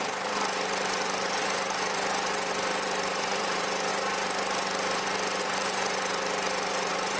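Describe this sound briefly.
Small overhead-valve engine in standard trim, without HHO, running steadily at a set speed under a constant electrical load of about 350 watts.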